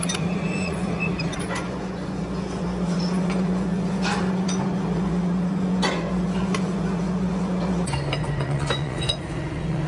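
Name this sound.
lathe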